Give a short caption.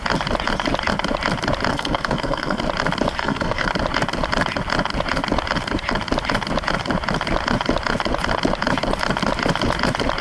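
Steady rustling, rattling noise of an action camera strapped to a walking French bulldog, the mount shaking and rubbing with the dog's movement.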